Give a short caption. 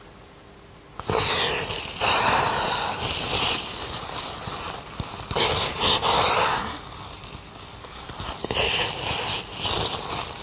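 A woman crying.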